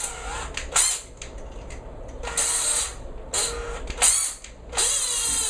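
Cordless drill fitted with a Phillips bit driving screws into the patio door frame. It runs in about six short bursts, and its whine drops in pitch as the motor slows under load.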